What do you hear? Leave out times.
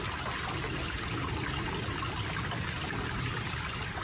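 Water splashing and sloshing as a plastic bucket is rinsed in a shallow stream pool.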